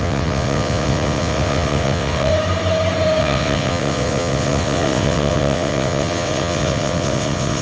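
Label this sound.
combine harvester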